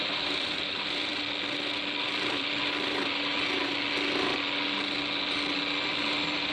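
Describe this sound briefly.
Electric drill driving an improvised wood-turning lathe, running steadily while a flat steel scraper cuts into the spinning wooden leg.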